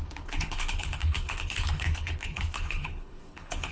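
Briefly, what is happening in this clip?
Rapid typing on a computer keyboard: quick runs of keystrokes.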